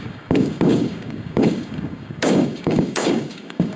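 Rifle shots from the firing line of a 1000-yard F-Class match: about five loud, sharp reports in four seconds, each trailing off in a long echo, with a few fainter shots from rifles further along the line.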